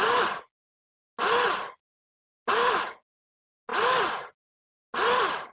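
Countertop blender pulsed five times in short, even bursts, the motor's pitch rising and falling with each one, chopping chunks of sharp cheddar cheese into gratings.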